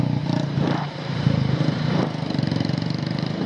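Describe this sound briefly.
Royal Enfield 350's single-cylinder four-stroke engine running at low revs in first gear, labouring over a flooded, rocky track, with a steady rush of water behind it and scattered knocks.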